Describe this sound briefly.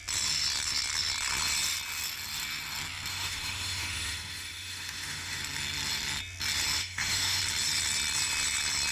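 Flexible-shaft rotary grinder spinning a burr in the intake port of a Husqvarna 350 chainsaw cylinder, a steady high grinding rasp as it rough-cuts the lip at the port floor down. The rasp breaks off briefly several times.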